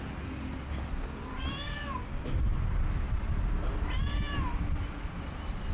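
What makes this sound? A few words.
kitten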